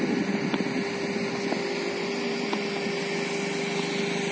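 Steady rushing of a flooded river's fast brown water, an even noise with no breaks, over a constant low hum.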